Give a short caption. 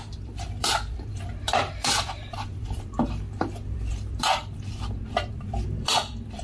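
A plastic jar is handled and closed with a rustling clatter.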